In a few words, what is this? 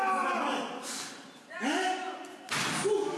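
body slam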